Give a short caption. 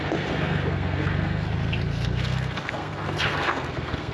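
An off-road 4x4's engine running at low revs as it crawls over a rocky trail, with scattered knocks and crunches from rocks under the tyres.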